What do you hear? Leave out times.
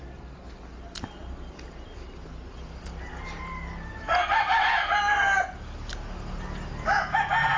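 Rooster crowing: two loud crows.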